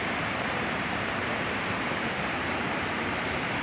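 Landslide-swollen floodwater rushing over a debris-choked bridge and through a boulder-strewn stream bed: a loud, steady rush of water with no let-up.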